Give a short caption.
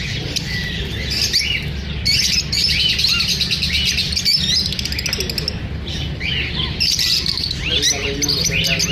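A flock of caged lovebirds chattering, with quick, high chirps overlapping all through.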